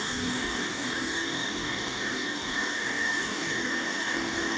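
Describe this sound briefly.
Electric food processor chopping parsley, onions, garlic and spices into a thick mash.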